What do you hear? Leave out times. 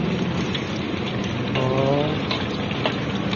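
Pempek fish cakes deep-frying in a wok of hot oil: a steady sizzle.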